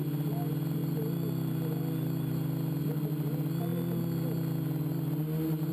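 Loud, steady buzzing hum of a multicopter's electric motors and propellers, recorded by a camera mounted on the craft itself as it flies.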